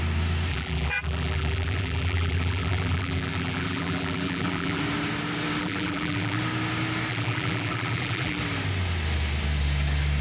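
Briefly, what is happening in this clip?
Inside the cab of an old Mitsubishi Colt T120 driving on a rain-soaked road: a steady low engine drone with a constant hiss of rain and wet tyres. The engine note climbs slowly.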